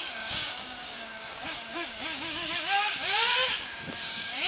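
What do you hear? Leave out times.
Engines of radio-controlled off-road buggies, a high-pitched whine that keeps rising and falling as the throttle is opened and closed through the turns, with more than one car heard at once.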